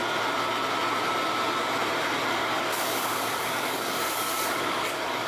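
Diesel railcar idling at a platform with a steady engine hum; about three seconds in, a hiss of compressed air lasting under two seconds as its pneumatic passenger door opens.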